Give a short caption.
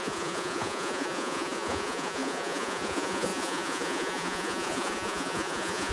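Mountain stream water running over rocks: a steady, even rush, with a few sharp clicks now and then.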